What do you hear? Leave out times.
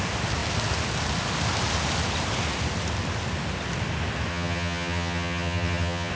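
Steady rain falling on water, an even hiss.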